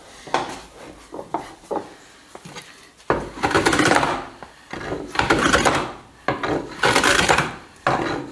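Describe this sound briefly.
A hand plane taking shavings off a wooden handle blank: light clicks.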